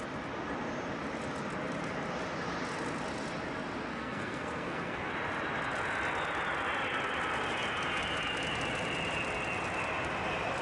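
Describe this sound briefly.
Boeing 747-400 Dreamlifter's four turbofan engines on landing, a jet drone growing steadily louder as the aircraft nears, with a high whine that slides down in pitch.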